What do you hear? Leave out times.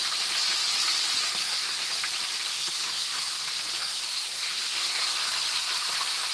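Whole cornflour-coated red rock cod deep-frying in hot rice bran oil in a wok.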